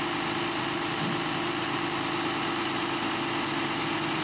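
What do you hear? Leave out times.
John Deere 6920 tractor's six-cylinder diesel engine running steadily.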